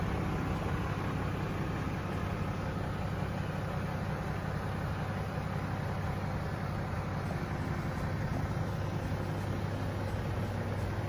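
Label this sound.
truck engine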